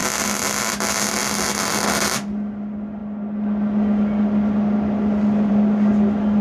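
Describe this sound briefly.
Hobart welder's arc crackling and sizzling as stitch welds are laid on a steel grill box.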